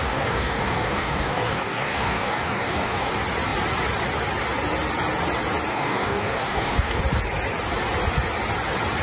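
Steady rush of water pouring over a concrete weir and falling into the pool below.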